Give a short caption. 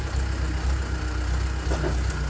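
Backhoe's diesel engine running steadily while the bucket digs, with occasional short knocks and clanks of the bucket on concrete and rubble.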